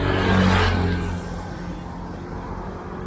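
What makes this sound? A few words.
passing vehicle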